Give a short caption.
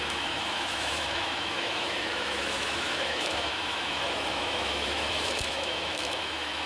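Dyson DC40 upright vacuum cleaner running steadily, its motor and airflow giving a high whine. Grit and debris crackle and rattle up through the nozzle.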